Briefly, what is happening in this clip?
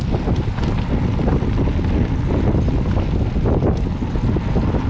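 Wind rushing over a handlebar-mounted action camera's microphone, over the constant rumble of mountain-bike tyres on a dirt trail, with many small rattles and knocks from the bike.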